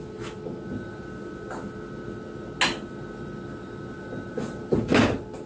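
The hinged lid of a FLUX beamo desktop laser cutter being handled: a sharp click about three seconds in, then the louder thump of the lid shutting about five seconds in, over a steady hum.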